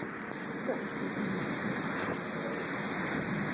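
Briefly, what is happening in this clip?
Heavy thunderstorm downpour: a steady rush of rain pouring onto pavement.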